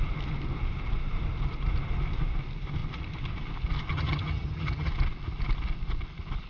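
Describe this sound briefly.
Downhill mountain bike rattling and jolting over rough rocky ground.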